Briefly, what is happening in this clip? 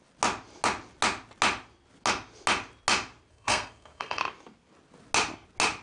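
Hand hammer striking a red-hot steel axe blank on the anvil. A few spaced blows come first.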